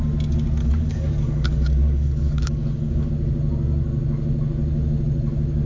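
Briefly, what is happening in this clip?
Jeep Cherokee XJ engine running steadily at low speed, heard from inside the cab as the Jeep creeps forward in first gear.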